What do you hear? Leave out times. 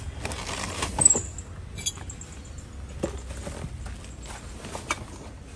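Plastic carrier bags rustling and crinkling as luggage is handled and lifted out of a car boot, with scattered light knocks and clicks of items being moved. The rustling comes in a few short spells.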